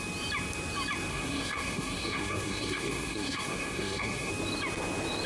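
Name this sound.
bird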